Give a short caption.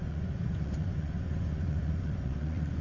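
Ship's engines running with a steady low drone that grows louder as the small cruise ship National Geographic Sea Lion approaches.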